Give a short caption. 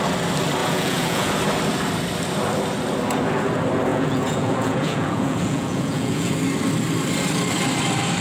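Steady road traffic noise, with vehicle engines running and motorcycles passing close by.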